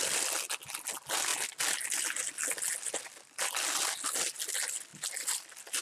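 Clear plastic bag crinkling and crackling as hands squeeze and turn it, densest in the first three and a half seconds and then in shorter, broken bursts.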